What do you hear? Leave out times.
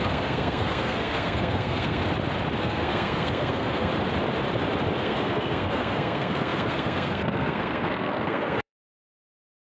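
Steady, loud wind rushing over the microphone of a moving motorcycle, mixed with road noise.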